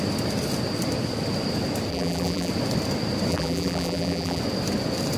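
Wood fire in a small folding fire pit, under meat grilling on a wire mesh, crackling faintly with sparse small pops, one a little sharper near the middle, over a low hiss and a steady high thin tone.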